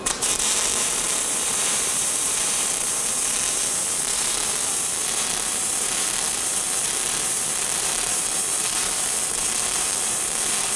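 MIG welding arc struck with a few quick pops just at the start, then running steadily as a fill pass is laid in a horizontal V-groove joint in steel plate.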